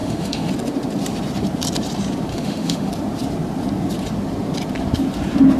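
Origami paper crinkling and creasing in a folder's fingers, faint scattered crackles over a steady low background hum. A short dull thump about five and a half seconds in.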